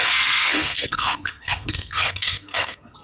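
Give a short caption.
Close-up mouth sounds of someone chewing firm melon, a quick run of wet clicks and smacks.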